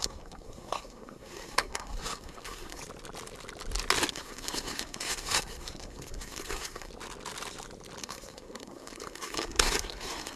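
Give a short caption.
Clicks and knocks of aluminium camp cookware and a plastic food bag being handled.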